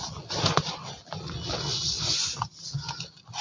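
Dry cement crumbling and pouring from hands onto a heap of cement powder: soft hissing in uneven waves, with a few small crunchy clicks.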